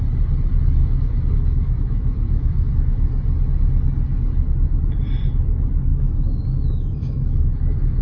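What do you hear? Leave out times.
An engine idling steadily: a low, even rumble, muffled through a closed car window.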